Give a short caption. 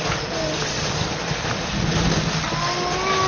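Shopping cart rolling fast over a hard store floor, a steady rumble and rattle of its wheels and wire basket.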